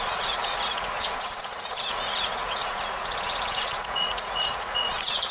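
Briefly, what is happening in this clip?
Small birds chirping and whistling.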